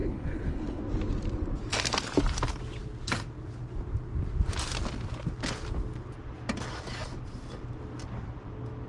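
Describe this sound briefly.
Hands and a level scraping and tapping in a trench as crumbled dirt is packed under a PVC sewer pipe to set its slope, with irregular scrapes, crumbles and knocks.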